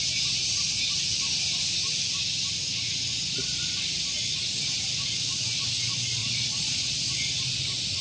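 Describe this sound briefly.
Cicadas singing in a continuous chorus: a very shrill, steady high buzz with a faint pulsing texture.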